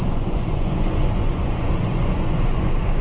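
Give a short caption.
Electric passenger train running, heard up close as a loud, steady low rumble.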